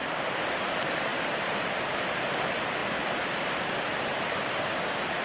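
Fast river water rushing over rapids: a steady, unbroken wash of moving water.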